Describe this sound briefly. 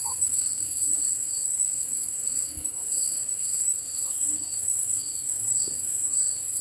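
Insects shrilling in a steady high-pitched chorus with a regular pulse, crickets or cicadas.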